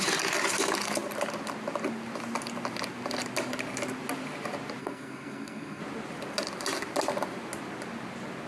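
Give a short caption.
Handling sounds of a pet nail clipper being worked at a rabbit's paw.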